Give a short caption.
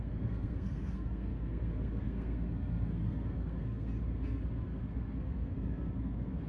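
Truck driving at steady cruising speed: continuous engine drone and road noise with a strong, even low hum.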